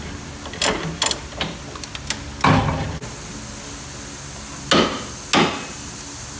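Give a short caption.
Tekton click-type torque wrench working the transmission mount bolts: about ten sharp metallic clicks and knocks at uneven intervals as the wrench is pulled, ratcheted and reset. The torque wrench's click signals that a bolt has reached its set torque.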